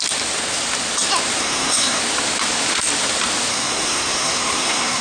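Small, sharp plastic clicks and taps, about a dozen scattered irregularly, as hands work a laptop motherboard and its cable connectors free of the case; the loudest come just after the start, with one more sharp click at the end.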